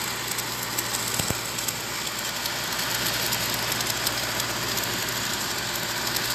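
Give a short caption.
Two E6010 stick-welding arcs on a steel pipe, crackling and hissing steadily without a break, over the steady drone of a running engine.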